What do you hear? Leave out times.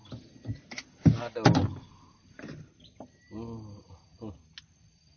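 A few sharp knocks and clatter as fishing rods and gear are handled in a small boat.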